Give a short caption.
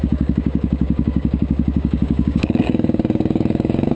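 Motorcycle engine idling steadily while stopped.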